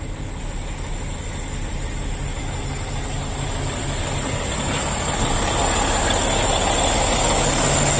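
Caterpillar C13 inline-six diesel of a Sterling L9500 dump truck idling steadily, heard from inside the cab; it gets somewhat louder about five and a half seconds in.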